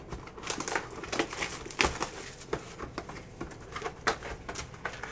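Clear plastic shrink wrap being torn off a trading-card hobby box and crumpled: a run of irregular crinkles and crackles.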